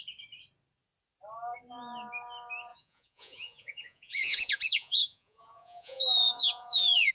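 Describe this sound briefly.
Oriental magpie-robin singing, in loud bursts of varied quick whistles and slurred notes.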